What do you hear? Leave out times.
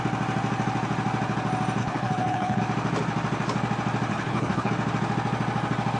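Woodland Mills HM130 Max bandsaw sawmill running steadily, its engine driving the band blade through a Douglas fir cut.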